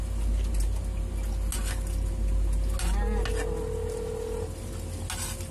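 Phone on speaker ringing through to the other end: one steady ringback tone about a second and a half long, over a low rumble. A few sharp clicks of a spoon against a plate.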